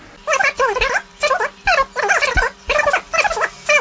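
A voice recording played back through an online voice-changer effect: short bursts of speech-like sound with gliding pitch, so altered that the words cannot be made out.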